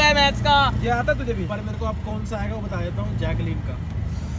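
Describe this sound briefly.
Vehicle engine humming steadily, heard from inside the passenger cabin, with men's voices over it.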